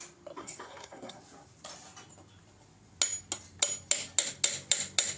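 Hammer striking a chisel against a steel motorcycle muffler to break a glued slip-on joint: sharp ringing metal-on-metal blows. A few scattered light knocks come first, then steady blows at about three to four a second from about two and a half seconds in.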